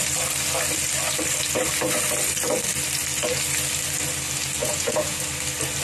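Chopped shallots and garlic sizzling in oil in a non-stick frying pan, with a steady hiss, while a wooden spatula stirs them with irregular short scrapes and taps against the pan. This is the sauté stage, cooking the aromatics until fragrant.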